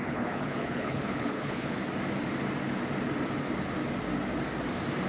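Steady hum of a hydraulic CNC press brake's pump unit running at idle with the machine powered on. A higher hiss joins in under half a second in.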